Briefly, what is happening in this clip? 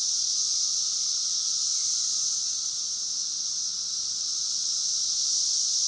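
Chorus of 17-year periodical cicadas: a steady, high-pitched drone that slowly swells and fades, with a fainter, lower drone beneath it.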